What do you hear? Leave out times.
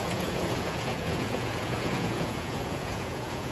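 Tinplate electric toy train running around its layout: a steady motor hum and wheel rattle on the metal track, swelling each time the train passes close.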